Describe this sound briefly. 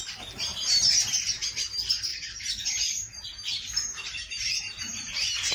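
Small cage finches chirping and twittering, many quick overlapping chirps.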